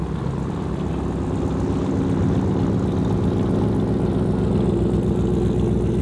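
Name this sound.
engine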